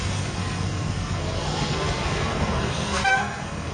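A short vehicle horn beep a little over three seconds in, over a steady low rumble of street traffic.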